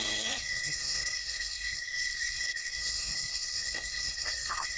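Old film soundtrack: a held sung note ends about half a second in, then a steady high whistle-like tone over faint hiss, with a few light knocks near the end.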